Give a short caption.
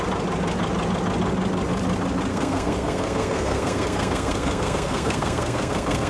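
John Deere 730 diesel's two-cylinder engine running steadily under load, pulling a three-bottom plow through the soil, with an even, rapid firing beat.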